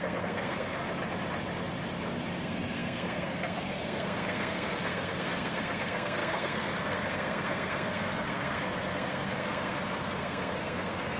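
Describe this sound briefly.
Diesel engines of a Caterpillar excavator and bulldozer running steadily as they dig and push dirt, a constant low engine hum.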